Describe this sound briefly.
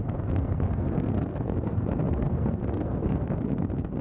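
Stormy bura wind buffeting the microphone.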